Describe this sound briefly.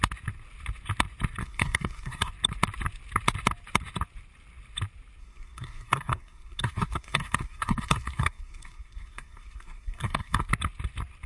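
Mountain bike rattling and clattering down a rocky dirt trail.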